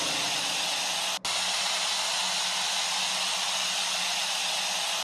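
A steady hiss like white noise or escaping steam, dropping out for an instant about a second in and cutting off abruptly near the end, leaving a faint hum.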